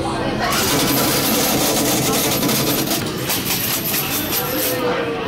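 Coin change machine paying out dollar coins, a rapid rattling run of coins dropping into its metal tray for about four seconds over a steady high whine.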